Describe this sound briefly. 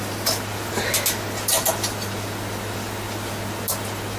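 Scattered, irregular small clicks and ticks of a hand transfer tool and latch needles as stitches are moved between needles on a Singer Mod 155 knitting machine's metal needle bed, over a steady low hum.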